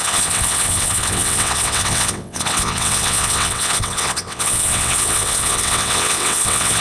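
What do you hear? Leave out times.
Homemade filament puller running.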